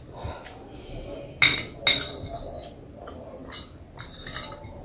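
Metal spoon clinking and scraping against a glass plate, with two sharper clinks about a second and a half and two seconds in, and fainter taps after them.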